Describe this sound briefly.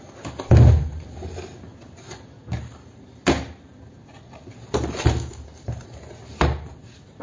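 Irregular clicks, knocks and rattles of an ironing device's aluminium boiler and white plastic housing being handled and turned over on a workbench.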